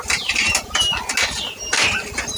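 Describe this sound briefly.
Small birds chirping: short, scattered high calls, with a few light clicks among them.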